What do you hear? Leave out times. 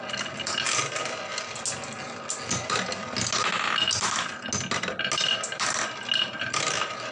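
Marbles rolling along a wooden marble run, a steady rolling rumble broken by many quick clicks and clacks as they knock against the wooden track and each other.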